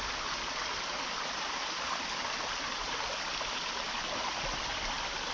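A small stream flowing steadily, an even rushing and trickling of water.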